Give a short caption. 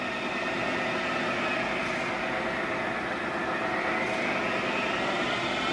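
Clausing Kondia FV-300 mill's spindle running on its variable-speed drive, a machine whine that slides up and down in pitch as the speed is changed.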